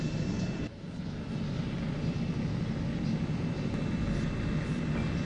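Loud, steady rushing of an electric blower with a thin high whine over it. The sound dips briefly about a second in, then carries on unchanged.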